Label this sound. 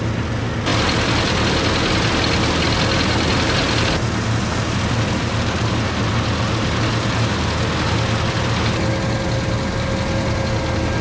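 farm machinery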